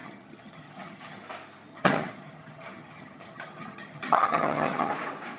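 A bowling ball lands on the wooden lane with a sharp knock a little over one and a half seconds in. About two seconds later the pins crash as the ball hits them, a clatter that trails off, over the background noise of the bowling hall.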